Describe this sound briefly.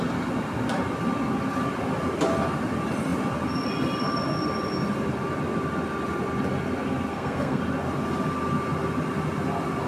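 Electric dough-ball rolling machine running continuously: a dense mechanical rumble with a steady whine, and a few faint clicks.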